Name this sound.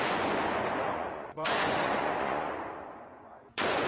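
gunshot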